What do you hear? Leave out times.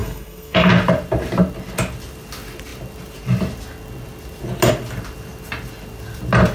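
Scattered light knocks and taps of wooden pieces and bar clamps being handled during a glue-up, as a thin batten is set across the clamped walnut board.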